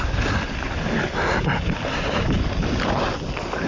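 Wind buffeting the microphone of a mountain biker on the move, a steady low rumble, with a few short knocks and rattles from the bike going over rough ground. The loudest knocks come a little under two seconds in and just after three seconds.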